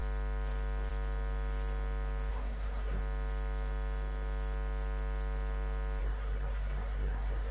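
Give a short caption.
Steady electrical mains hum, an unchanging low buzz with a stack of higher overtones and nothing else over it.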